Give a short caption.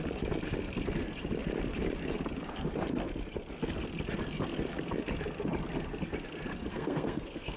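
Mountain bike being ridden down a dirt singletrack: a steady rumble of knobby tyres over dirt and roots, broken by many small knocks and rattles from the bike's chain and frame over rough ground.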